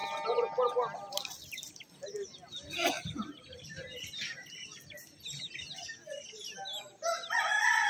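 Chickens clucking with short scattered calls, and a rooster crowing near the end, over small birds chirping.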